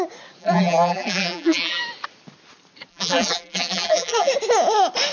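A small child laughing in two runs of short, high-pitched giggles, with a pause of about a second between them.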